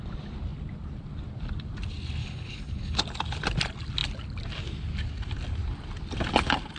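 A hooked barramundi splashing and thrashing in shallow water as it is pulled in on the line, in short bursts about two and a half seconds in and again near the end, over a steady low rumble of wind on the microphone.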